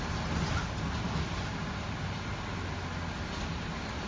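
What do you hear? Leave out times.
A Mercedes-Benz O405G articulated bus's diesel engine running steadily, a low humming drone heard from inside the bus cabin.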